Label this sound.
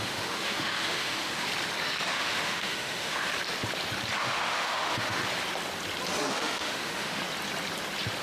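water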